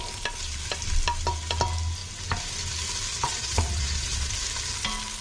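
Chopped red onion sizzling in hot olive oil in a stainless steel pressure cooker pot, stirred with a wooden spoon that knocks and scrapes against the metal in irregular taps, some of them briefly ringing.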